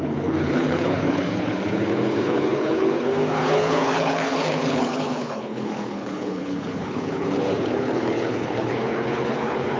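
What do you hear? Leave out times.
Winged sprint-style race cars' engines racing past on a paved oval.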